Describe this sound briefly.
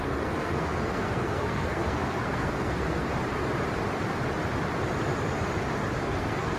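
Shallow stream running over stones: a steady, unchanging rush of water.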